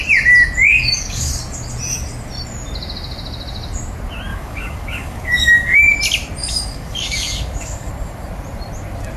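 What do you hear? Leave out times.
Songbirds singing.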